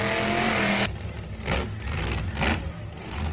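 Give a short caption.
Monster truck engine revving hard, its pitch falling and rising again as the truck spins donuts.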